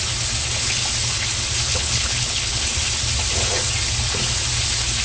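Chicken pieces frying in hot oil in a skillet: a steady sizzle.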